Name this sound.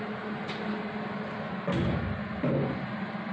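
welder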